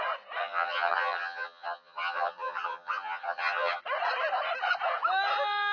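A pack of hunting dogs barking and yelping over one another as they bay and bite at a cornered wild boar, with a long held call near the end.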